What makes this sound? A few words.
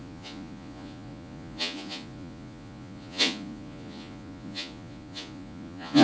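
dog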